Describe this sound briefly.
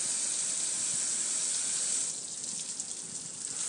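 Water spraying over a gas grill's lid and control panel.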